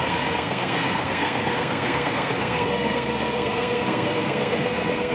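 A wooden fishing launch's engine running steadily under way, an even hum over the rush and splash of the bow wave along the hull.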